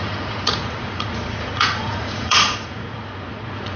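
A few short, sharp clicks of metal against plastic as a small metal part of a Brother overlocker is stowed in the storage tray of the machine's open front cover. There are about four clicks, and the loudest two fall around the middle.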